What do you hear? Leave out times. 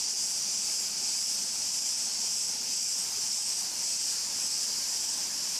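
Steady, high-pitched buzzing chorus of insects in the trees, gently swelling and fading.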